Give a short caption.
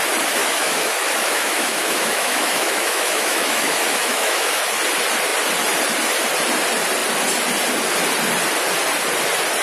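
Steady, unbroken rushing noise, spread evenly from mid to very high pitches with little bass, and no change or separate events.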